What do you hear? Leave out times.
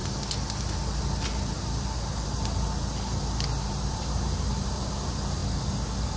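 Steady high insect chirring over a low steady rumble.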